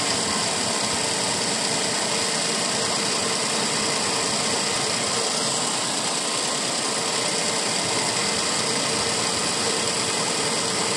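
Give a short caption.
Homemade bench drill press running steadily, spinning a sanding drum made from a drill bit, a rubber hose and glued sandpaper against the inside edge of an MDF letter.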